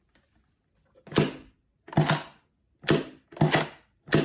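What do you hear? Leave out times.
Sharp mechanical clicks, snaps and clunks from a Graflex RB Series B 4x5 large-format SLR camera as its parts are worked by hand, with a few heavier thuds.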